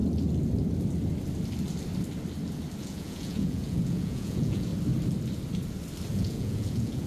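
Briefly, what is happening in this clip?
Torrential rain pouring in a windstorm.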